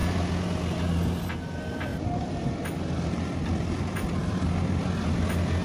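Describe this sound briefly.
Kubota combine harvester running while cutting rice: a steady, loud diesel engine hum under the broad noise of the working machinery.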